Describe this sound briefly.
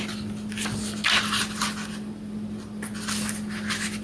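Paper pages of a hardcover book being flipped and turned by hand: soft rustles.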